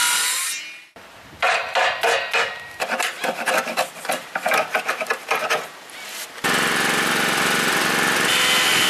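A circular saw finishing a cut in a hardwood board, stopping about a second in. Then a hand chisel paring a tenon, a run of sharp, irregular knocks and scrapes for about five seconds. Near the end a power tool, likely a router, starts and runs steadily.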